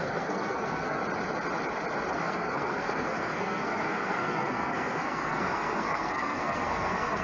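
Creek water rushing steadily over shallow rocky riffles.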